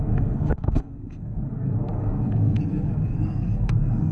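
Wind buffeting the microphone: a steady low rumble, with a few short sharp clicks.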